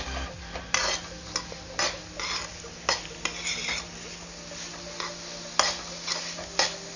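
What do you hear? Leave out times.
A steel spoon stirring and scraping vegetables in a kadhai, clinking against the pan at irregular moments, over the steady sizzle of the vegetables frying in oil.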